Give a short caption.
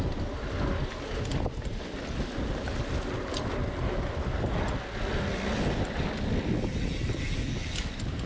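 Wind buffeting the microphone of a camera carried on a mountain bike ridden fast along a dirt trail, a steady low rumble. Over it come the scattered clicks and rattles of the bike over rough ground, and a few short bursts of hiss.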